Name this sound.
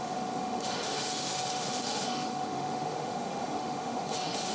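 electrocautery unit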